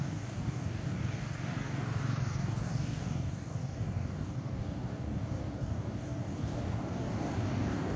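Steady outdoor background noise with a low rumble underneath and no distinct events.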